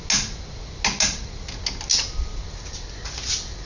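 A few sharp, separate metal clicks from a wrench on the engine torque strut bolts, one about every second, with two in quick succession early on: the bolts being tightened to their torque spec.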